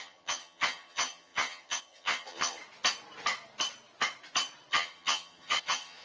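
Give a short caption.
Hand hammer striking a red-hot steel cleaver blank on an anvil.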